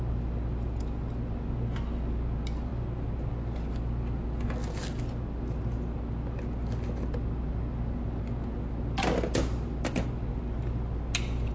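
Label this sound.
ice-cream spades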